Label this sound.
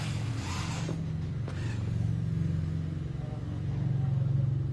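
power tool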